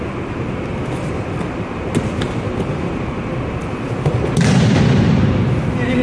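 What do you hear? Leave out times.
An aikido partner thrown repeatedly onto a foam mat.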